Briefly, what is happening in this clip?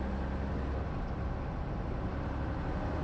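Unimog U 406's six-cylinder diesel engine running under load as the truck drives along a gravel track.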